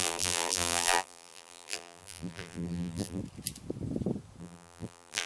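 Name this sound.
impact wrench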